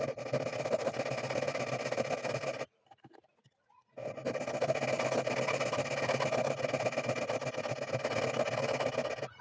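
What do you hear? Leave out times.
A flat hand file rasping across the edge of a silver ring held in a wooden ring clamp.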